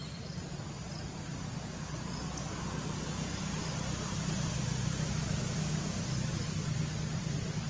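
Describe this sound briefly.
Outdoor background noise.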